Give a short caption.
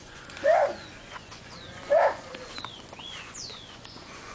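Beagle puppies yapping: about a dozen short, high yelps and barks, scattered irregularly with pauses between.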